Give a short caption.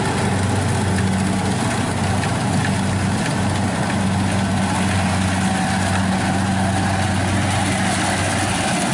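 Kubota DC70 combine harvester's diesel engine running steadily under the load of cutting and threshing lodged rice, a continuous low hum with the clatter of the machine over it.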